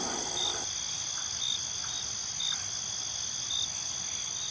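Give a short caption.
Crickets chirping.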